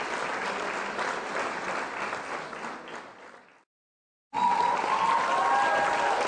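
Applause, a crowd clapping, that fades out about three and a half seconds in; after a moment of silence it starts again, with a few high gliding calls over it.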